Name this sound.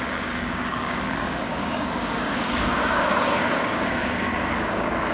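helicopter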